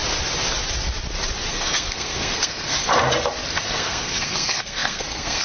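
Wind blowing across the microphone: a loud, steady rush with low rumble. A brief louder sound comes a little past two and a half seconds in.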